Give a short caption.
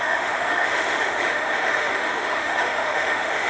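Plumber's gas torch burning with a steady hiss, its blue flame heating a copper fitting so that solder is drawn into the sweat joint.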